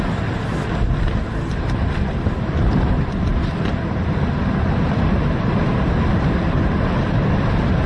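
Hurricane wind and driving rain, the gusts buffeting the microphone in a steady, heavy rumble, with a louder surge a little over a third of the way in.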